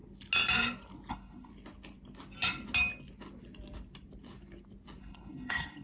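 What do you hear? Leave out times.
Metal fork and spoon clinking in a white ceramic soup bowl: four sharp clinks, each with a short ring.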